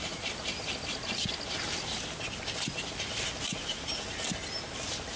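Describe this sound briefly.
Clumps of dry grass being pulled apart by hand: rustling with about half a dozen sharp, irregular snaps of stalks.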